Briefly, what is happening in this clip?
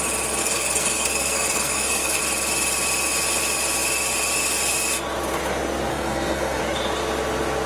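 CNC machining center running an inertia-actuated back spotfacing tool.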